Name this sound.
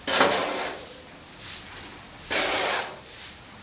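water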